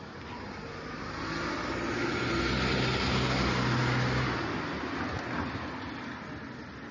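A car passes close by. Its engine and tyre noise swells to a peak about three and a half seconds in, then fades away.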